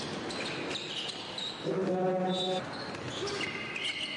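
Basketball game sounds on an indoor hardwood court: the ball bouncing and short high sneaker squeaks. About halfway in, a held voice-like call for about a second is the loudest sound.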